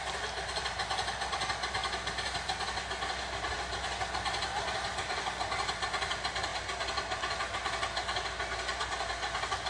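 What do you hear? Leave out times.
A 15-inch gauge riding train running steadily along its track, heard from on board: an even mix of wheels on rail and locomotive running noise.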